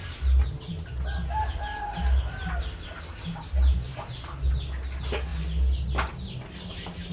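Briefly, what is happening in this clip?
Chickens clucking.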